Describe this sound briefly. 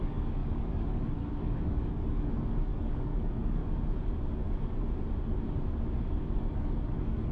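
Mercedes-Benz E 220d estate with its four-cylinder diesel driving at speed: a steady, loud rumble of wind, tyre and engine noise.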